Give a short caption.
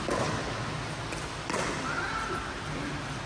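Pickleball rally: sharp pops of paddles striking the hollow plastic ball.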